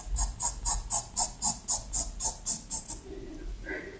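White charcoal pencil hatching on paper: faint, even scratching strokes, about four a second, that stop about three seconds in.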